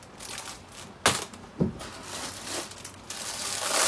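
Two short knocks of things being handled in a cardboard box, then plastic wrapping crinkling loudly from about three seconds in as a plastic-wrapped bag is lifted out.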